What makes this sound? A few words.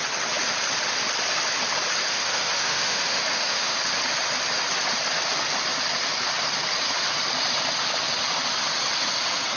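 stream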